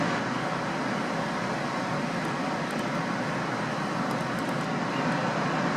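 White-water rapids on the River Nile rushing: a steady, unbroken roar of water.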